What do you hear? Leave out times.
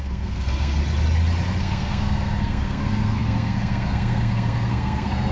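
Engine of a homemade off-road vehicle running under load on a dirt trail, heard from inside the cab. Its pitch steps up and down as the throttle and engine speed change, with two brief drops. The exhaust is one the owner says needs fixing.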